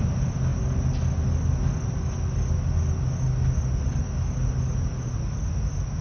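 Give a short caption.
Crickets chirping in a steady, pulsing high trill over the low, steady drone of a GP38 diesel locomotive's EMD 16-645 engine running at low speed.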